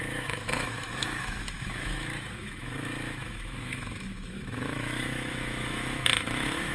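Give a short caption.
Arctic Cat Mud Pro 700 ATV engine running at low throttle.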